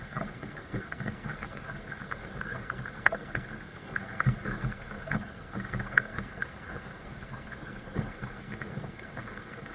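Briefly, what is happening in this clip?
Water lapping and gurgling along the hull of a folding kayak under slow tow, with many small irregular splashes.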